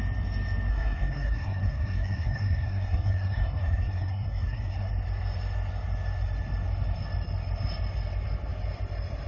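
Korail 7500-class diesel locomotive running light, with no train behind it: a steady low engine drone together with the sound of its wheels on the rails, and a thin steady high tone above. It gets slightly quieter near the end as it draws away.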